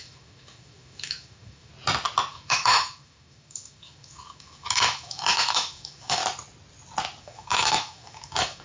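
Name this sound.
chewing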